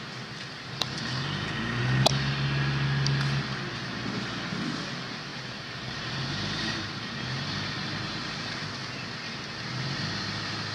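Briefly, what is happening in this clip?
Engine noise from passing motor vehicles, a low drone that swells and fades several times.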